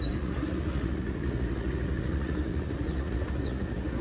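Motorcycle running steadily while being ridden, its engine drone under a dense low rumble of wind and road noise.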